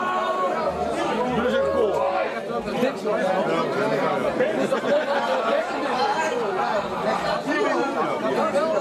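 Crowd chatter in a large hall: many overlapping voices talking at once, none of them clear.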